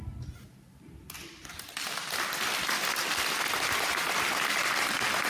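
A string orchestra's last chord dies away, then after a short hush an audience starts applauding about two seconds in, building to steady clapping with some sharp single claps standing out.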